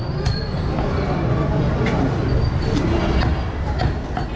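Butcher's cleaver chopping goat meat on a wooden tree-stump block: several sharp chops spaced irregularly, the loudest about three and a half seconds in.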